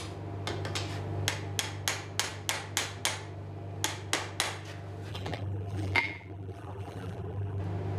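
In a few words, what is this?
hammer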